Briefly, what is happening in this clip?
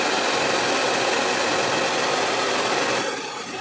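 Handheld hair dryer running with a steady rush of air and motor hum as it dries hair over a round brush.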